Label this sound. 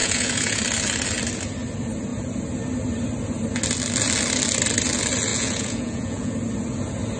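welding arc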